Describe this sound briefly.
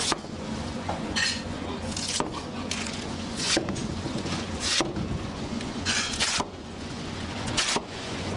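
Large kitchen knife cutting through a Korean radish (mu) on a cutting board, slicing off the skin and cutting it into slabs.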